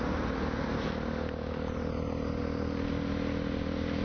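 Motorcycle engine running at a steady highway cruise, its tone unchanged throughout, under a steady rush of wind and wet-road noise while riding in heavy rain.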